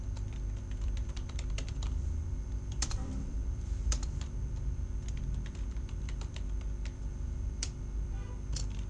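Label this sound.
keyboard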